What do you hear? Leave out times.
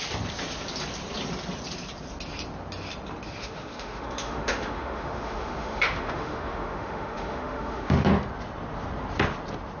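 Kitchen knife chopping carrot and onion on a cutting board.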